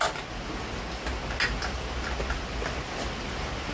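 Sharp clicks from handling a chainsaw that is not running: one about a quarter second in, another about a second and a half later, and a few fainter ticks between.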